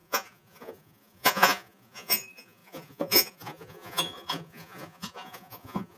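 Dishes and small containers clinking and knocking as they are handled and sorted in plastic crates: a string of separate clinks and clatters, a few ringing briefly.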